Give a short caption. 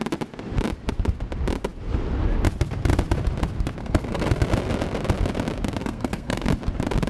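Aerial firework shells bursting in a dense, unbroken barrage of bangs and crackling stars.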